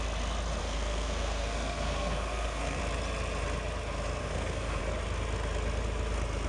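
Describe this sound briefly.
John Deere 4020's six-cylinder diesel engine running steadily.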